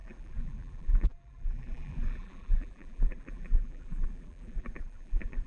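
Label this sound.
footsteps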